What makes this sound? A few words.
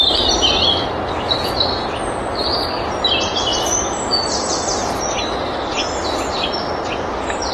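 river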